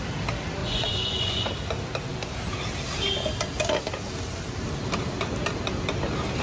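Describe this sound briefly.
Butter melting and frying in hot oil in a steel frying pan, with a steady sizzle. A metal spatula stirs it and clinks against the pan now and then.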